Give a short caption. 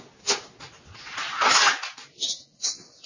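Raw leek being bitten and chewed: a run of crisp, uneven crunches.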